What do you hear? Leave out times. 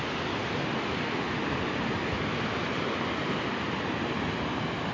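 Muddy floodwater pouring over an edge and rushing through a swollen channel in a steady, loud wash of water.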